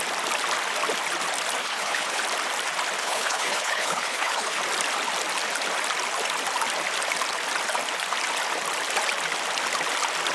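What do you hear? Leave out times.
Running water flowing steadily, an even rushing trickle with no pauses or changes.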